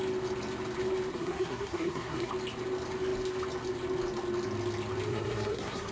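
Water running steadily from a tap, with a steady hum underneath that steps up slightly in pitch near the end.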